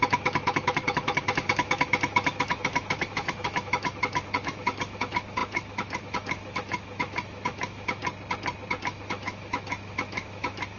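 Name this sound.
model steam engine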